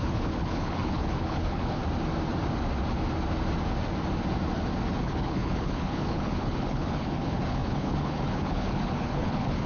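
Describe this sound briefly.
Diesel engines running steadily in a ship's engine room: a loud, constant machinery drone with a steady low hum.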